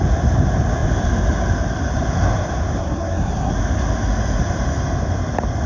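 Freight train cars rolling past: a steady rumble of steel wheels on rail with faint ringing tones above it. A single sharp click comes about five and a half seconds in.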